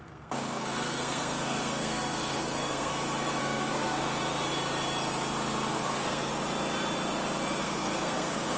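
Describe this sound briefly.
Wood-Mizer LT15 WIDE band sawmill cutting through a red cedar log.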